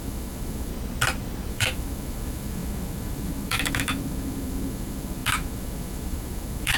Sound effects > Objects / House appliances
Isolated key presses on a PC keyboard
I recorded the sounds of my PC's keyboard because I needed them for the UI in my game. I think they sound quite nice! I just cut some of the silence between the clicks. Otherwise, the audio hasn't been edited at all.
keys, computer, keyboard, typing